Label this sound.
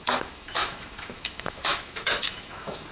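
chess pieces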